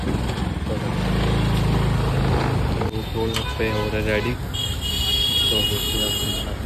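Street traffic noise, loudest as a low rumble about one and a half seconds in, with people talking. A steady high-pitched tone sounds for about two seconds past the middle.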